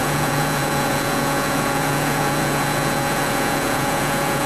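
Steady machine hum and whir, a few constant tones over an even hiss, from running shop machinery such as a powered-up CNC lathe.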